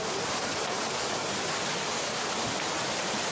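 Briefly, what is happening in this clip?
Steady rush of running water, with a few light clicks.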